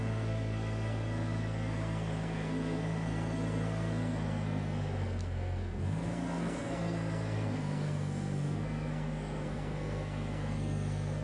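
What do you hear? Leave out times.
Tractor diesel engine running steadily under load while pulling a plough.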